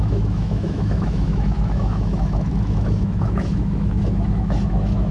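Boat engine running steadily with a low, even hum while trolling. A few brief hisses come over it.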